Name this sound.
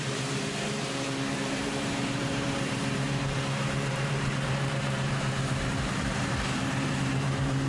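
lawn mower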